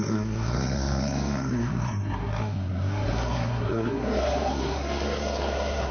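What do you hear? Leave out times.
A RZR-based rock bouncer's engine running hard on a steep dirt hill climb.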